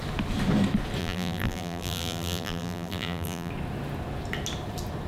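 Liquid squirting and dripping from a syringe into a small plastic cup as the plunger is pushed to expel the separated tumescent anaesthetic fluid, with small sharp ticks of plastic being handled, the loudest about a second in.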